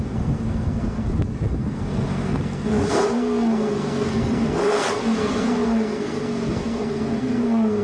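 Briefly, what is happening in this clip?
The 2009 Cadillac XLR-V's supercharged 4.4-litre Northstar V8 heard at its quad exhaust tips, idling and revved up and back down several times.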